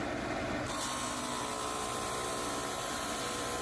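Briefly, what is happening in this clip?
Power saw blade cutting a 70 mm chrome-plated steel hydraulic cylinder rod.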